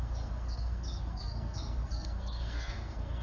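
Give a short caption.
Outdoor ambience with a steady low rumble. Birds sing over it.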